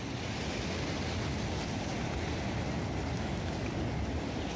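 Steady rushing noise of sea surf and wind, with a low rumble of wind on the microphone.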